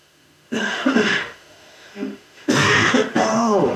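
A man coughing and clearing his throat in two loud bouts about two seconds apart.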